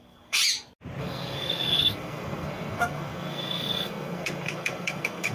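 Indian ringneck parakeets calling: a harsh squawk just under half a second in, two short steady high whistles, then a quick run of about eight sharp clicks near the end.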